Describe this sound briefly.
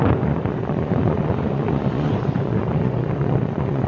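Small motorcycle engine running steadily at cruising speed, with wind rumbling on the microphone over the engine's hum.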